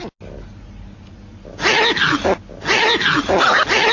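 Small white dog growling and yapping in short, pitched bursts, starting about two seconds in.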